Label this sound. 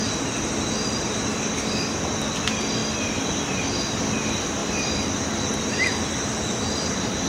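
bird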